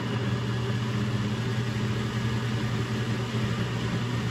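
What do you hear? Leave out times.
NutriBullet blender motor running, blending fruit and juice into a smoothie.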